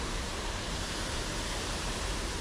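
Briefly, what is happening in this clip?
A small waterfall pouring over rock ledges: a steady, unbroken rush of falling water.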